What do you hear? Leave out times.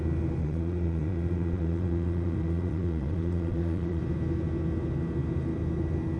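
Steady jet-engine drone inside the cabin of a Boeing 737 in flight: a low rumble with a constant hum of engine tones from its CFM56-7B turbofans.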